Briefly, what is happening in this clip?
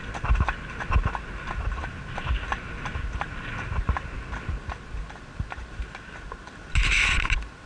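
A ridden horse's hooves clip-clopping on a paved lane, a steady run of clicks with a few heavier thumps.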